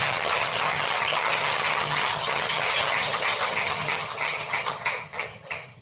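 Audience applauding, the clapping thinning out and dying away near the end.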